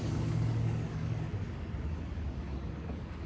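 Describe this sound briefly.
A car passing close by.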